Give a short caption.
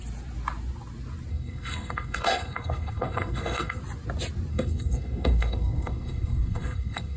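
Die-cut cardboard tiles being punched out of board-game punchboard sheets: a string of sharp snaps and pops as pieces break free.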